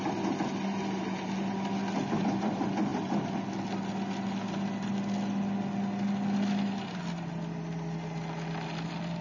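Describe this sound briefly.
Diesel engine of an Ajax self-loading concrete mixer running steadily under hydraulic load.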